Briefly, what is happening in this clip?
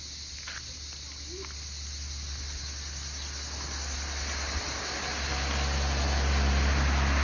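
Cicadas buzzing in the trees, a steady high-pitched drone.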